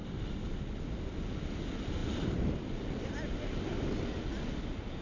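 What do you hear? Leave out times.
Wind buffeting the camera microphone during tandem paraglider flight.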